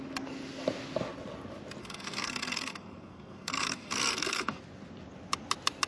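A fishing reel's drag ratchets out line in two buzzing runs, the second louder, about one and a half and three and a half seconds in, then gives a few single clicks near the end. A large hooked wels catfish is pulling against the rod.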